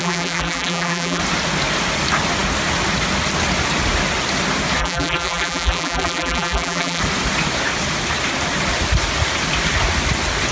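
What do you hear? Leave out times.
Steady rain from a squall line thunderstorm.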